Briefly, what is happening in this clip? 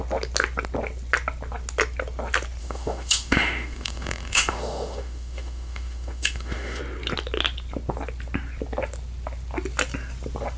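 Close-up mouth sounds of someone chewing creamy chicken and shrimp alfredo pasta, with wet smacks and clicks.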